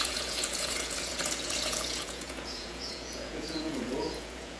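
Water poured from a plastic bowl into a plastic tub, splashing: the salty soaking water being drained off pieces of dried salted fish. The pour dies away about two seconds in, and a short gliding sound follows about three and a half seconds in.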